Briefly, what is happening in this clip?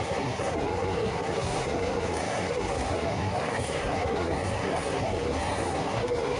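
JR Chuo Line rapid commuter trains (E233 series) running past on the tracks: a continuous running noise of wheels and motors with a steady hum.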